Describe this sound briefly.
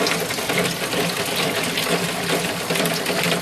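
Steady heavy rain, a dense hiss with many sharp drop clicks close by. A faint low hum that comes and goes runs underneath it.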